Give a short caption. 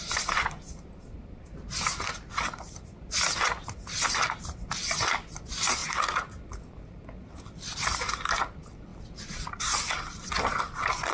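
Pages of a spiral-bound paper notebook being turned and flipped by hand: a series of crisp paper rustles one after another.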